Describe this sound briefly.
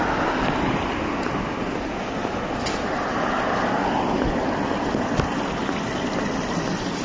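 Shallow water running across a paved plaza water feature and spilling over its stone edge: a steady rushing trickle.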